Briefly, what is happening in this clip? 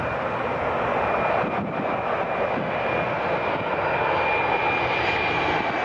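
Boeing 737 jet airliner on final approach passing low overhead.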